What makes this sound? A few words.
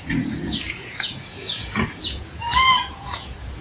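pig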